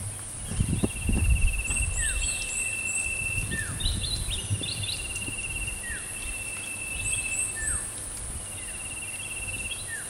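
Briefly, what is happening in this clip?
Countryside ambience of insects and birds.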